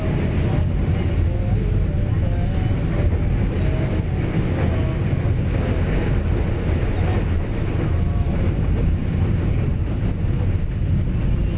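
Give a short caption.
Train running along the track, heard from aboard: a steady, even rumble of the wheels and carriage.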